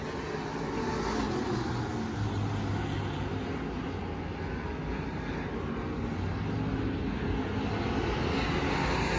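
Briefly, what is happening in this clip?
Race car engines running on a dirt oval, heard from the grandstand, their pitch slowly rising and falling as the cars go around the track.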